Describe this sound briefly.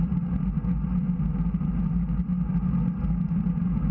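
Steady rush of wind and tyre rumble on a bike-mounted action camera as a road bike rides at around 34 km/h over smooth track asphalt, with a constant low hum underneath.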